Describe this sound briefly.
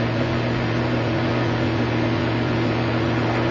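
Steady electrical hum with a constant hiss over it, unchanging throughout.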